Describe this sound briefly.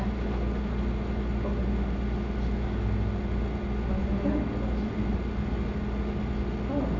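Steady low room hum.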